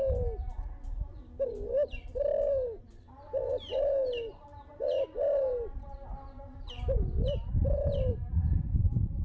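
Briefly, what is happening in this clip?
Klantan-type spotted dove in breeding condition cooing over and over, each phrase a few short low notes that rise and fall, following one another in a steady series. Short high chirps are mixed in throughout.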